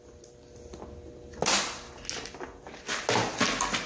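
Clear plastic organizer box being handled and put away into a plastic parts-organizer drawer: a sharp plastic click about one and a half seconds in, another a little later, then a quick cluster of clicks and knocks near the end.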